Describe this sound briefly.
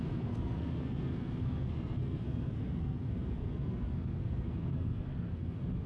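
Car driving on a wet, snowy road, heard from inside the cabin: a steady rumble of engine and tyre noise.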